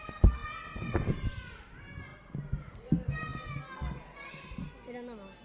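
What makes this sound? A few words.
child voice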